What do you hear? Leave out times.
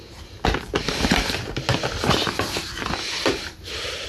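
Cardboard packaging and a paper instruction leaflet handled by hand: irregular rustling, scraping and light taps as the box is opened and its contents lifted out.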